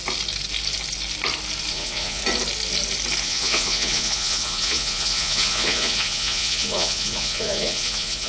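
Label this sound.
frying chicken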